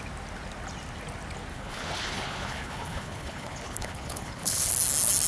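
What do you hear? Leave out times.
River water with a hooked trout splashing at the surface.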